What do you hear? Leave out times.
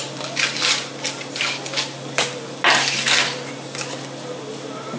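A few light clicks and rustles of small objects being handled.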